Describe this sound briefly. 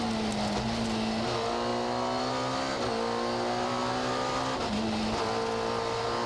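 Fiat 131 rally car engine heard from inside the cockpit, driven hard: the revs climb and drop again and again as the driver works through the gears, over steady road and tyre noise.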